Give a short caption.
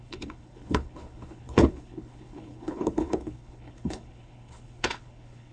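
Irregular clicks and taps of a screwdriver and small screws against a motorcycle brake master cylinder and the tabletop as its reservoir cover screws are taken out.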